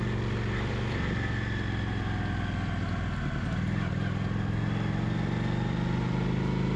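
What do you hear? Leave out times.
Honda Shadow Spirit VT750 cruiser's V-twin engine running while riding on a gravel road.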